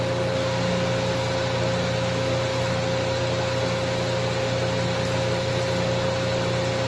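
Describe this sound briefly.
A steady background hum and hiss with a constant mid-pitched tone, unchanging throughout: room or electrical noise, with no distinct events.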